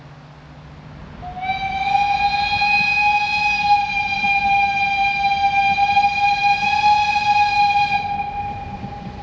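Narrow-gauge steam locomotive's whistle blown in one long blast of about seven seconds: a single steady high tone that slides up briefly at the start, then fades out. It is a warning sounded as the train nears a level crossing.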